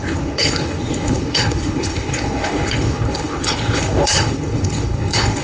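A steel spoon stirring thick, wet oats-and-vegetable batter in a glass bowl: soft wet squelching, with a few sharp clinks of the spoon against the glass, the loudest about four seconds in.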